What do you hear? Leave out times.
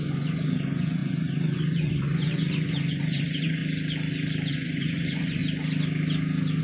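Outdoor ambience: a steady low hum like a running motor.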